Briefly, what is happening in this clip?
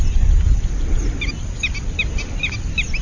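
Birds chirping and calling.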